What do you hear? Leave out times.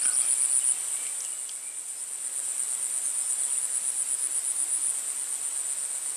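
Insects in the swamp trilling.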